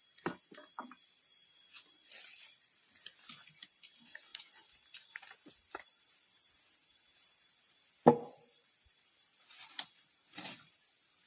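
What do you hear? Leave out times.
Steady high-pitched chorus of insects, with a few scattered knocks and clicks.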